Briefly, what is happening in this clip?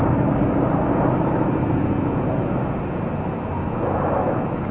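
A formation of four North American AT-6 Texan trainers flying over, their nine-cylinder Pratt & Whitney R-1340 radial engines running together as a steady drone.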